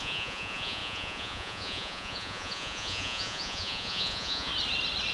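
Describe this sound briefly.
Songbirds chirping and singing.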